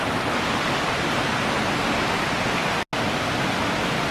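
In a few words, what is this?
water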